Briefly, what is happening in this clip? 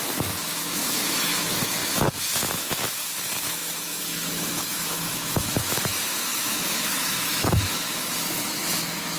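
Oxy-fuel gas welding torch hissing steadily while welding filler rod into a piston's ring grooves.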